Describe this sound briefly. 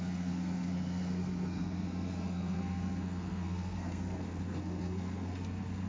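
Komatsu PC200 hydraulic excavator's diesel engine running steadily at an unchanging speed, a deep even hum.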